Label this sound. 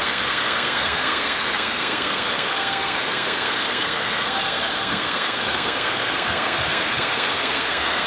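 rushing noise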